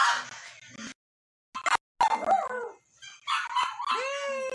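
Toy poodle puppy yipping and whining in short bursts, ending in a longer whine that rises then falls, as it is bathed in a plastic basin.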